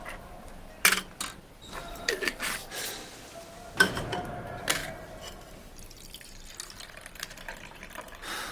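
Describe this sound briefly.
A run of sharp clinks and small knocks, some ringing briefly, mixed with liquid sounds such as dripping or filling.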